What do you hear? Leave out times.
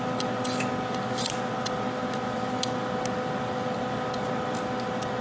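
MIG welder, used as a DC power supply, running with a steady hum while its leads are held on the terminals of a nickel-cadmium drill battery pack.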